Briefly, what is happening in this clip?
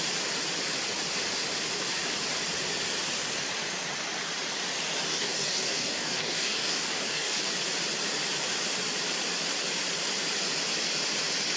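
Water pouring over a small concrete dam spillway into the pool below.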